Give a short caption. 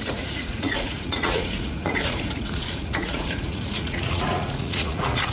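Metal wok ladle scraping and clanking against a steel wok, many irregular strikes, as snails in their shells are stir-fried in a chili sauce, with steady sizzling underneath.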